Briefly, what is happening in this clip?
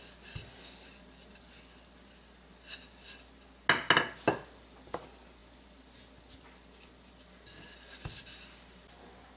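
Wooden rolling pin rolling a block of chilled puff pastry dough on a floured countertop: repeated rubbing strokes, with a few sharp knocks of the pin against the counter.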